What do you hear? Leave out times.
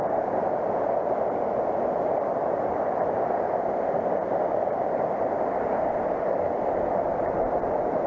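Steady rushing of a small waterfall and the creek water flowing over rocks.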